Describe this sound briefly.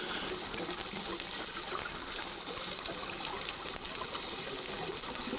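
Underwater ambience picked up by an underwater camera: a steady hiss with faint, irregular bubbling.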